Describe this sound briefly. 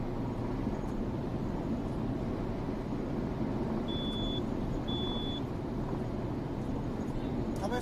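Steady road and engine noise heard from inside a car cruising through a highway tunnel: a constant low hum with no change in pace.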